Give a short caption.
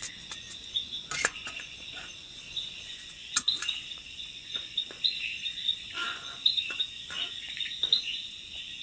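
Crickets and other night insects chirring steadily, with scattered short clicks, crackles and knocks close by.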